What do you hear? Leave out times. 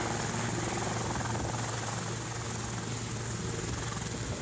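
Medical helicopter on the ground with its rotor turning at speed, a loud steady drone with a constant high whine above it.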